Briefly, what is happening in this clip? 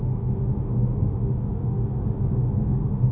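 Steady low rumble of a car driving along an open road, heard from inside the cabin: tyre, engine and wind noise blended together.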